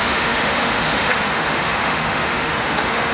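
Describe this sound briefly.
Mallard ducks quacking now and then over a steady outdoor background noise.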